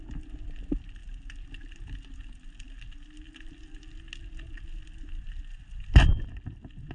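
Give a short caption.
Muffled underwater sound of a freediver swimming along a reef with a speargun: a low churning rumble of water moving past the camera housing, with scattered clicks.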